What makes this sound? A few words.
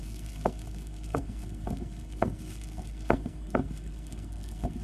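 cooking utensils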